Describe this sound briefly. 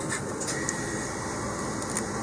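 Small hobby file scraping in short, uneven strokes along the edge of a laser-cut model-rocket fin, smoothing off the burrs left where the fin was cut from its sheet.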